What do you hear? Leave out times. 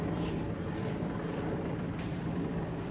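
Steady engine hum from an armoured police vehicle.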